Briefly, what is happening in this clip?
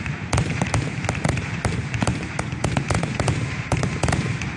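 Aerial fireworks display: shells bursting in quick succession with booms and crackling, a dense barrage with no pause.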